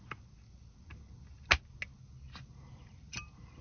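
Hand snips cutting the corner off a car speaker's mounting tab: four separate sharp clicks, the loudest a little before halfway.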